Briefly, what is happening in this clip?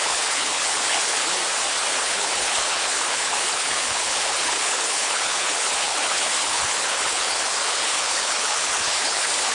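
Steady, even forest ambience.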